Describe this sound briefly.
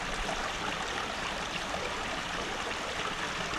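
Shallow forest stream running over rocks: a steady, even sound of flowing water.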